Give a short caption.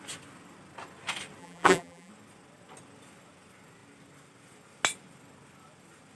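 A nail being tapped into plywood to start pilot holes for a concealed hinge's screws.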